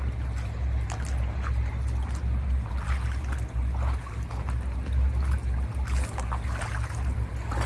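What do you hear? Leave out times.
Spring water trickling from the drained lake bed's seeps and drainage pipes, with a steady low rumble underneath.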